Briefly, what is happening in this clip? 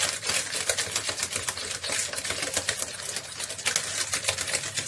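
Hand whisk beating eggs and sugar in a bowl: a fast, steady rattle of clicks as the wires strike the bowl.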